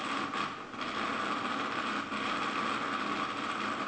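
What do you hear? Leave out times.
Electric food processor running steadily, its blade chopping basil pesto while olive oil is poured in through the feed tube.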